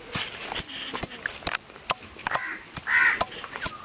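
Wooden pestle pounding green chillies, ginger and garlic in a clay mortar, about two dull knocks a second. A loud cawing bird call sounds about three seconds in.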